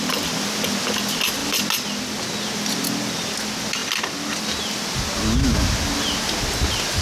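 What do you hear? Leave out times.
Metal cutlery clinking on ceramic plates and a bowl during a meal: a knife cutting a crispy pork knuckle and spoons tapping and scraping.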